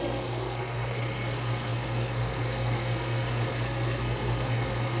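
Refrigerant recovery machine running with a steady hum, pulling the remaining refrigerant out of a heat pump's indoor coil and line set as the pressures fall toward zero.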